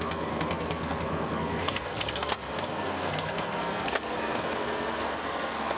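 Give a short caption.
1977 GMC dump truck's engine running steadily.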